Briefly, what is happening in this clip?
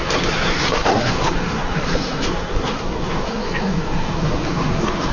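A vehicle engine running with a steady low hum, with a few faint knocks.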